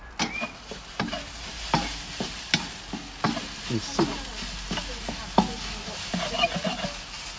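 Wooden spatula scraping and knocking against a seasoned metal wok as cooked rice is stirred, with the rice sizzling underneath. Irregular sharp scrapes come every half second or so over a steady frying hiss.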